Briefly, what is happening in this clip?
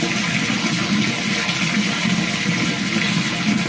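Water running steadily into a shallow plastic tub, churning and bubbling the surface.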